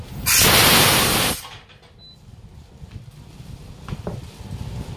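A loud blast of hissing compressed air, about a second long, starts about half a second in and cuts off sharply. It is the air exhausting from a pneumatic tyre bead pressing machine as it works its pressing arm.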